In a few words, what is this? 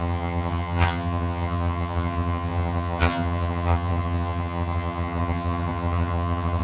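log handling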